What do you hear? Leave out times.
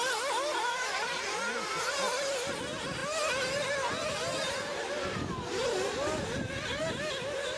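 Several nitro-powered RC buggy engines racing at once, their high-pitched whine rising and falling rapidly and overlapping as the cars accelerate and brake round the track.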